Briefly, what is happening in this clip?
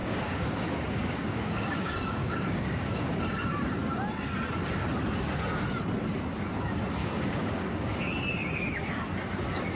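Spinning carnival ride running.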